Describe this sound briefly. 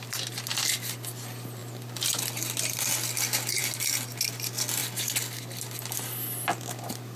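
Fingers handling a metal pocket watch and working at its case back: scattered sharp clicks and stretches of scraping and rubbing, over a steady low hum.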